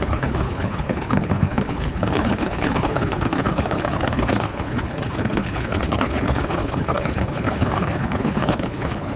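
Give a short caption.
Fireworks display.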